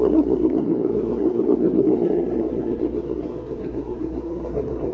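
2012 Honda CBR1000RR's inline-four idling steadily through an aftermarket SC-Project exhaust, a very raspy sound, while the engine warms up before riding.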